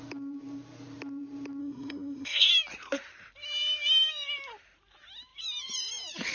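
A steady hum with faint ticks about twice a second, then, after about two and a half seconds, a cat nursing a litter of kittens meows: several calls, including one long drawn-out meow, mixed with shorter, higher mews.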